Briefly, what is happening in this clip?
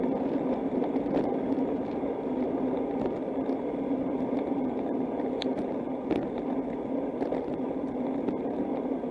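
Steady rushing noise of a bicycle ride on the road, wind and tyres, with scattered small clicks and rattles.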